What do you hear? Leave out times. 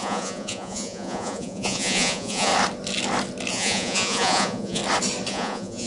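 Hand mixing raw rice grains coated with spices, ghee and sugar in a bowl: the grains crunch and rustle in irregular strokes as they are squeezed and turned over.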